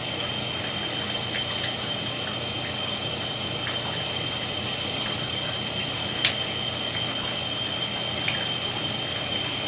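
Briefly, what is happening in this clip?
Shower spray running steadily, an even hiss of water with a steady high whistle through it. A few small clicks sound over it.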